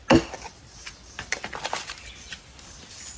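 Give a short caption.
A broad knife chopping down onto a wooden log, about five sharp separate strikes.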